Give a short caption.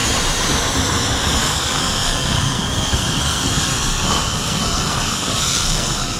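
A steam-hauled train rolling past close by, a steady rushing noise of wheels and steam that slowly fades as it draws away.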